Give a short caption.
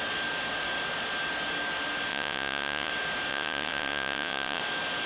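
Cincinnati Maxim 630 horizontal machining center running.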